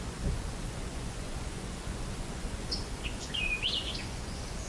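A songbird sings one short phrase of quick high notes about three seconds in, over a steady low rumble of background noise; a faint low knock comes about half a second in.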